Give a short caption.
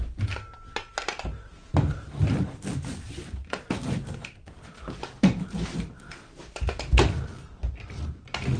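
Sticky lint roller worked back and forth over a wooden floor: an irregular run of crackles and knocks with low thumps.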